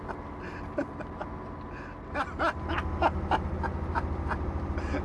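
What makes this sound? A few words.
vehicle engine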